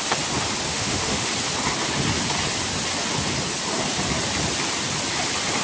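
A strong waterfall pouring steadily into a rock pool: an even, unbroken rushing noise.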